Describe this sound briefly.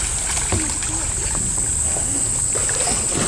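Steady riverside ambience: a low rumble with faint moving water.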